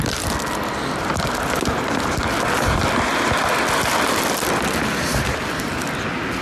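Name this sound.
footsteps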